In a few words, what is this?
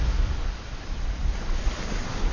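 sea waves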